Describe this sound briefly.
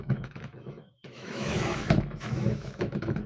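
Cardstock being slid into place on a Creative Memories 12-inch paper trimmer, with a few clicks and rustles.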